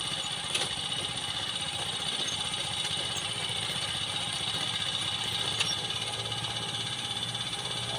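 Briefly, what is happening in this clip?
Small engine of a riding rice transplanter running steadily as the machine plants in a flooded paddy.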